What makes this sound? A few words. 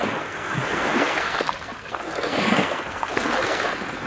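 sea waves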